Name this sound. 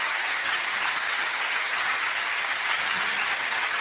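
applause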